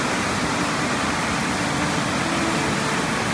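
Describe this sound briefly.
Chaudière Falls: a heavy flow of water pouring over the falls, heard as a loud, steady rush.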